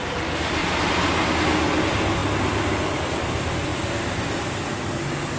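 A steady rushing noise with a low hum underneath, swelling about one and a half seconds in and easing off toward the end.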